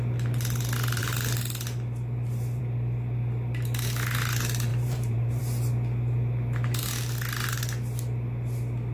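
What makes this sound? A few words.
tape runner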